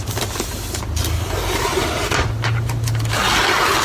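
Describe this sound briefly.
Handling of a new MacBook Pro in its plastic wrap.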